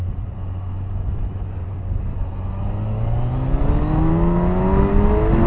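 Kawasaki Versys 1000's inline-four engine running steadily, then rising in pitch from about two and a half seconds in as the bike accelerates.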